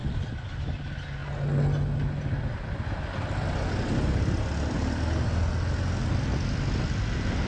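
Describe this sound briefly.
Yamaha XT250 Serow's single-cylinder engine running steadily at riding speed, with wind over the helmet microphone.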